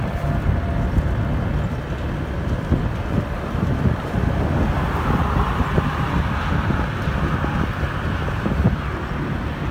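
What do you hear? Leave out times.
Car driving along a road: steady road rumble with wind on the microphone.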